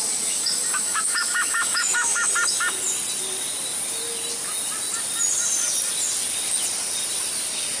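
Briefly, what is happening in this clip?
Outdoor nature ambience: birds chirping and singing in quick trills over a steady high insect drone.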